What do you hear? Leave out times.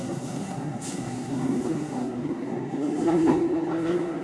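Kintetsu 8800 series electric train with field-phase control running: its traction motors and gears whine, climbing steadily in pitch as the train accelerates.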